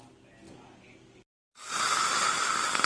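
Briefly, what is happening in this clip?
Dental cleaning instruments hissing in a patient's mouth during a teeth cleaning, with a saliva ejector in place.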